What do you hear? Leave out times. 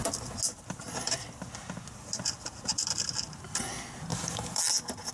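Hand-tool work on a heater's fuel-line fittings: a cordless drill-driver and a screwdriver tightening screws and hose clips, with scattered clicks, taps and knocks of tools on metal fittings.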